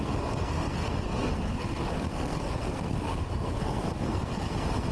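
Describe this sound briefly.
1979 Yamaha XT500's air-cooled single-cylinder four-stroke engine running steadily under way, at an even level throughout.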